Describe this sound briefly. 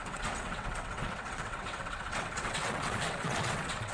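Diesel engines of a farm tractor and a JCB backhoe loader idling with a steady low rumble.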